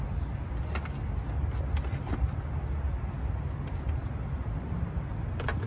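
A few sharp metal clicks and clinks of hand tools on engine parts while the throttle body bolts are being undone. The clearest click comes near the end, over a steady low rumble.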